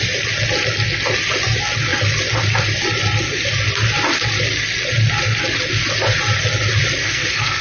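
Chopped okra and onion frying in hot mustard oil in a kadhai: a steady sizzling hiss, with a few light scrapes and taps of the spatula.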